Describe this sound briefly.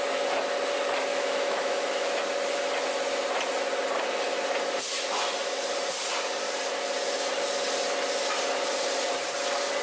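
Toilet roll and kitchen towel production line machinery running: a steady mechanical hum with several held tones, broken by scattered clicks and knocks.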